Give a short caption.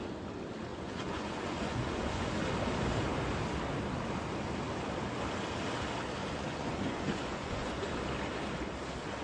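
Sea surf breaking and washing against shoreline rocks, swelling and easing in loudness, with wind noise on the microphone.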